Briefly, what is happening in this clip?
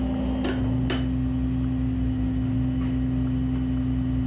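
Steady electric hum of a running metal lathe's motor.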